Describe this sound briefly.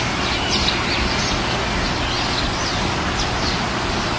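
Nature ambience.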